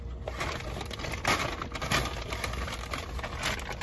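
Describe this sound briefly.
Black plastic mailer bag being torn open and handled, with irregular crinkling and crackling.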